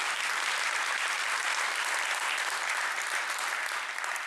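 Large seated audience applauding, many hands clapping steadily, then dying away near the end.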